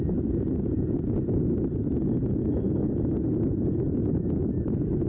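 Steady, even wind buffeting on the microphone, a low rumble with no break.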